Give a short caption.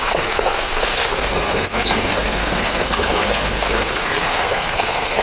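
Insects, cicada- or cricket-like, shrilling steadily on one high note.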